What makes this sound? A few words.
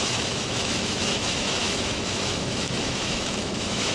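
wind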